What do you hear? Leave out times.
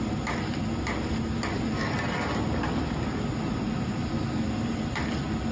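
Long metal slotted ladle knocking against a large iron kadhai while potato slices are stirred in hot oil.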